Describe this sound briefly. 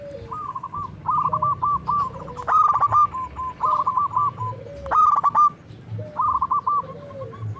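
Zebra dove (perkutut) singing.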